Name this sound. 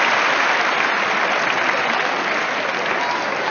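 audience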